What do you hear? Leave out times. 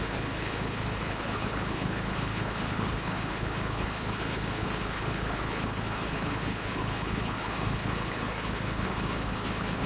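Tractor engine running steadily at an even, unchanging speed.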